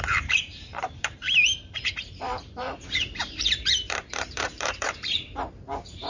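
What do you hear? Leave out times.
Young Javan myna singing on and on: a fast string of sharp clicks and chattering notes mixed with harsh squawks. A few rising whistled slides come in between.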